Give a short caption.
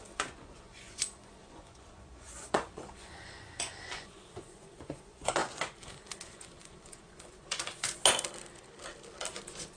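Light metallic clicks and clinks, scattered irregularly: the faucet's hardware being handled while the washer and gasket are fitted onto the base of a pull-down kitchen faucet.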